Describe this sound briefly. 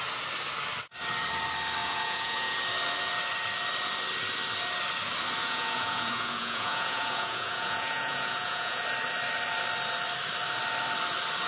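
Ryobi belt sander running steadily with a constant whine as its belt sands a wooden chopping board. This is the rough-sanding pass, taking the deep knife cuts out of the board.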